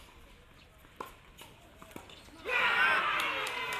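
A tennis racket strikes the ball on a serve, followed by a few more ball hits and bounces over the next two seconds. From a little under three seconds in, loud shouting voices take over.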